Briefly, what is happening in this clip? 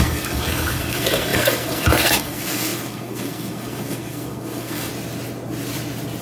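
Kitchenware clattering: a few sharp clinks of a utensil against a pot and a blender jar, and cooked carrots with their liquid poured from a pot into the blender jar.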